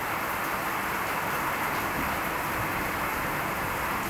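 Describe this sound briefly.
Steady rain falling on water: an even, unbroken hiss.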